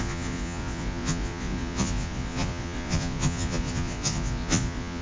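Typing on a computer keyboard: light, irregularly spaced keystroke clicks.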